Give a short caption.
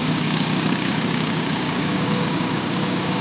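Hurricane 314 stand-on leaf blower running steadily, its engine and fan making a continuous drone with a strong steady whine.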